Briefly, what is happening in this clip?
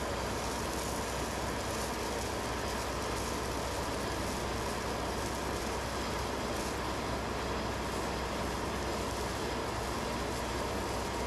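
Stone slinger truck running, its conveyor flinging 3/4-inch crushed stone onto a trail ramp. It makes a steady machine noise with a constant whine through it.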